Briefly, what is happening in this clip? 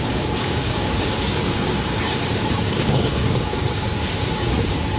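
A metal ladle scraping and knocking in a wok as seafood and meat are stir-fried, over the steady rush of a gas wok burner and sizzling.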